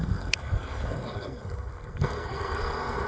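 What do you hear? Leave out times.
Axial SCX10 III RC crawler's 3300kv AXE brushless motor and geared drivetrain whining as it crawls over rocks and dirt.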